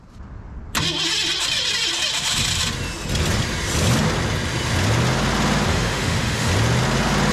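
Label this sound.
car engine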